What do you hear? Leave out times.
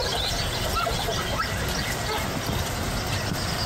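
Goslings giving soft, scattered peeps and calls while drinking at a water tub, with a few sharp clicks and small splashes of bills in the water.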